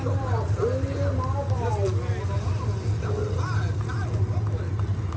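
A field of Hobby Stock race cars rumbling at low speed on a parade lap, a steady low engine drone. A PA announcer's voice over the track loudspeakers runs through the first half.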